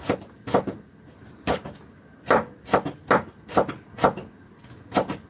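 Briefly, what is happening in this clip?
Kitchen knife chopping green onions on a wooden cutting board.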